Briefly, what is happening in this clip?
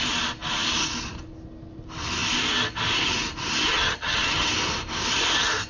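Water from a sink tap running and splashing onto a whetstone and its holder, in two long stretches.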